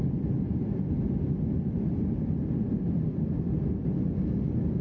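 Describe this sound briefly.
Steady low rumble of an Airbus A320's engines and airflow, heard inside the passenger cabin during the climb after takeoff.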